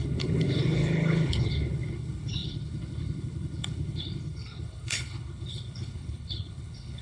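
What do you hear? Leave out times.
Small birds chirping over and over over a steady low rumble, with a single sharp click late on.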